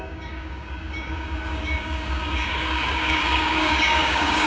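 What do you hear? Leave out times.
Union Pacific 6254's air horn sounding for a grade crossing.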